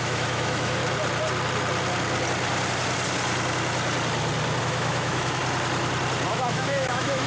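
A vehicle engine running steadily with a deep, even hum, heard from on board the moving vehicle.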